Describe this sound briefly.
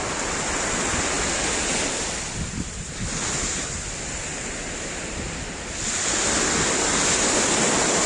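Small sea waves breaking and washing up a pebble beach.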